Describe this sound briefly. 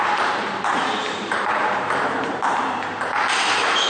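Table tennis rallies: the celluloid ball clicks off the rubber-faced bats and the table in quick back-and-forth exchanges, each hit with a short high ping, with short breaks between points. Voices murmur in the background.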